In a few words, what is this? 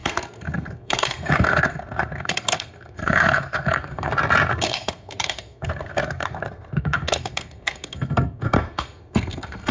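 plastic toys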